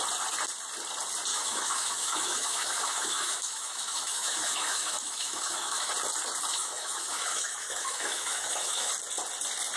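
Water leaking through a ceiling and pouring down in streams, splashing steadily onto the floor, which the residents take for the upstairs shower draining through.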